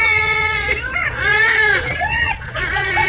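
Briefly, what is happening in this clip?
Newborn baby crying.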